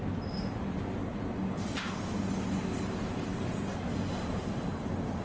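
Double-stack intermodal well cars of a freight train rolling past: a steady rumble of steel wheels on the rails, with one sharp knock about two seconds in.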